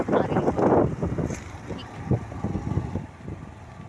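Riding noise from a 100 cc motorcycle: a loud rush of wind on the microphone with low engine and road rumble beneath it. The rush drops away after about a second as the bike slows.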